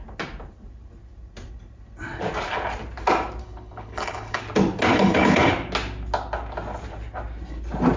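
Knocks, clicks and rattles of hands handling parts and cables on a garden tractor. A sharp knock comes a little over three seconds in, a burst of clattering about five seconds in, and another knock near the end. No engine cranks or runs.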